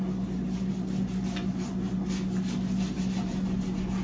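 Soft chewing and crunching of crispy bánh xèo wrapped in lettuce and herbs, with a few faint crackles as leaves are handled, over a steady low hum.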